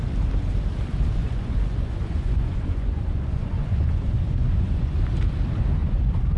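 Wind buffeting the microphone in a steady, uneven low rumble, over a continuous rush of wind and waves along the shore.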